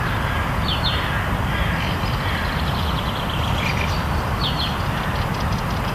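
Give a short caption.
Crows cawing over a steady low city rumble.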